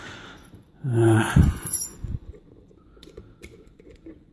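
A short hum or murmur from a person's voice about a second in, then faint scattered small clicks as fingers handle the metal euro profile cylinder lock.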